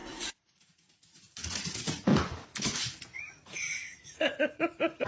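Small pets scuffling and play-fighting on a sofa, with knocks and rustling, then a quick run of about six short high-pitched cries near the end.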